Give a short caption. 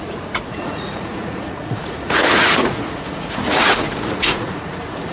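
Sail cover on a sailboat's boom being zipped or worked closed by hand.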